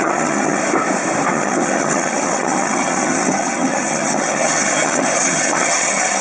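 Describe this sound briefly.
LMS Ivatt Class 4MT 2-6-0 steam locomotive 43106 pulling away with its train.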